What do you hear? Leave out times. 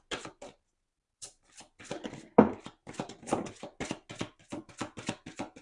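A deck of oracle cards shuffled by hand.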